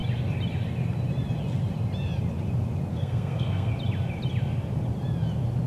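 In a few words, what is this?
wild turkey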